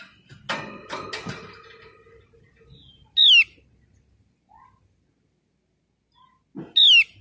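Javan grey-throated white-eye calling: two loud, short, clear whistled notes that slide downward, about three and a half seconds apart. Before them, about half a second in, a quieter scratchy rattle.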